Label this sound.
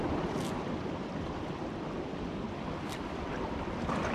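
wind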